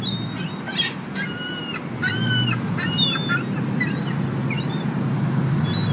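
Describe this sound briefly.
A flock of gulls calling.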